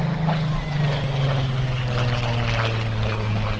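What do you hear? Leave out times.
Supermarine Spitfire flying past in a display, its piston engine and propeller droning.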